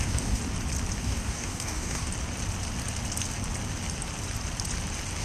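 Steady rain falling on water and wet leaves, with scattered drops tapping and a low rumble underneath.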